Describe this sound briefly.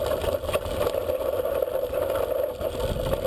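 Mountain bike descending a rocky dirt track at speed: tyres crunching over loose stones and the bike rattling, with scattered knocks, wind rumble on the microphone and a steady buzzing hum.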